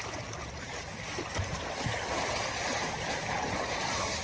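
Shallow river water sloshing and splashing as an elephant lies and moves in it, with two short low thumps about a second and a half and two seconds in.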